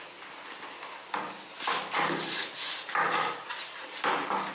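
Iron scissors being scrubbed by a gloved hand in a tub of soapy water: irregular swishes and splashes of water with rubbing. It starts about a second in.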